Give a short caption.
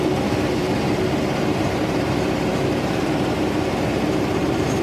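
Road vehicle on the move.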